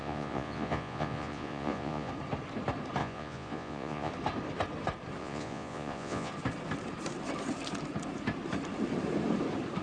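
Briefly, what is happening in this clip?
Railway carriage heard from inside the compartment: a steady rumble of the moving train with frequent clicks of the wheels over the rail joints.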